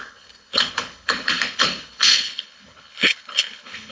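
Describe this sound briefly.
Metal clutch parts of a Mondial Drift 250 motorcycle engine clicking and clinking as they are worked by hand into the clutch housing, with two flurries of sharp clinks.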